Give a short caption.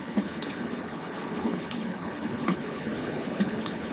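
A pointed hand tool pushed again and again through the bottom of a used paint bucket to make drainage holes, giving about ten sharp clicks at uneven intervals over a steady background hum.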